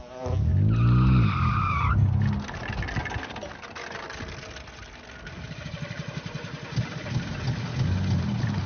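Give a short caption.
A small hatchback car driving along a flooded lane.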